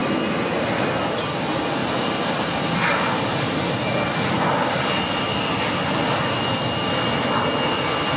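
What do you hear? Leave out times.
Airbus A320 twin jet engines at takeoff thrust, a loud, steady rushing noise with a faint steady whine in it, through the takeoff roll, lift-off and climb-out.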